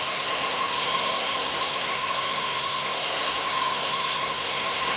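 CNC sliding-headstock lathe's rotary end mill milling a brass part: a steady whirring hiss with a thin, constant high whine.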